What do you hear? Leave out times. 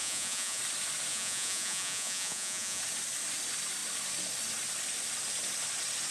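Steady rush of running water with a low hum beneath, unchanging throughout.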